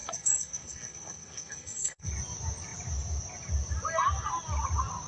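Insects in the forest trilling steadily on one high tone. After a cut about two seconds in, soft low thumps repeat, and a few faint chirping calls come near the end.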